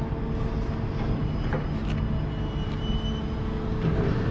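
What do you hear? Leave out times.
Steady hum of idling diesel trucks and container-crane machinery, with occasional knocks and louder rough stretches.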